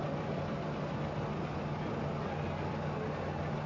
Nordstadt, Bonn, Deutschland - Bonn - Public viewing in two adjacent pubs
Bonn - Public viewing in two adjacent pubs. Ghana vs. Germany.
[Hi-MD-recorder Sony MZ-NH900, Beyerdynamic MCE 82]